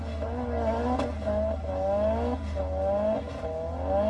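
Recording of a car being drifted, its engine revving up and down over and over with the differential being worked hard; tyre squeal may be mixed in.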